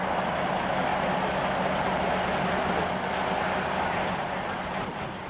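Heavy diesel engine running steadily with a low, even drone, easing off somewhat near the end.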